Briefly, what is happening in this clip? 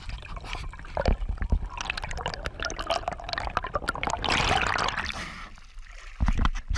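Water gurgling and sloshing around an underwater camera, with a low rumble and scattered sharp clicks and knocks.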